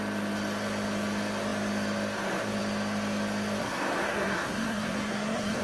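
A 1976 Hoover Junior upright vacuum cleaner running on a rug after restoration, with a low steady hum that breaks briefly a few times as it is pushed back and forth.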